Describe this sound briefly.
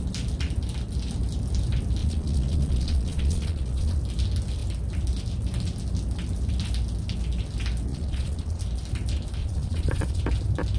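Rain falling in a summer storm: a steady hiss of rainfall with many irregular drops and drips tapping on nearby surfaces.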